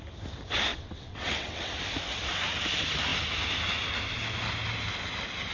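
Snowboard sliding downhill over hard-packed, icy snow: a short whoosh just under a second in, then a steady scraping hiss from about a second and a half on.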